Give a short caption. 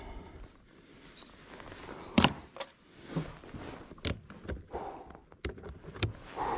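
Handling noise in a fishing kayak: irregular knocks and thuds against the hull and light metallic clinks of tackle.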